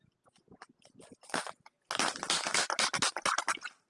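Handling noise from a pink plastic egg-shaped toy: a burst of dense crackling and clicking that starts about one and a half seconds in and is thickest over the last two seconds.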